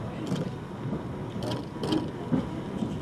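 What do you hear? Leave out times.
Low murmur of a room full of people talking indistinctly, with a few short, sharp clicks of camera shutters as the group poses for photographs.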